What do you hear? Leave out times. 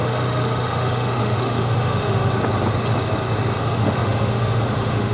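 Polaris Ranger 4x4 side-by-side's engine running at a steady low drone while it drives across a field, with the noise of the vehicle riding over the ground mixed in.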